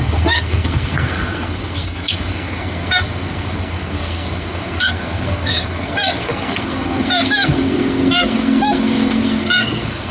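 White-faced capuchin monkeys giving faint, short, high chirping calls, about a dozen spread unevenly, some in quick pairs, with one longer rising whistle about two seconds in.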